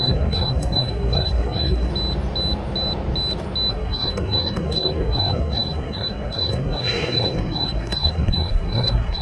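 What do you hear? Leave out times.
Steady low mechanical rumble of running machinery.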